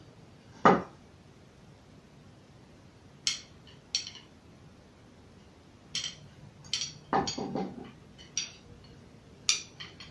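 Thick knitting needles clicking and tapping against each other as stitches are worked, a dozen or so irregular light clicks with a louder knock about a second in.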